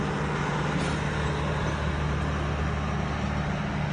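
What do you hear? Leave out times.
Pakistan Railways passenger coaches rolling past at low speed, a broad rumble with occasional clacks from the wheels, over a steady low engine hum.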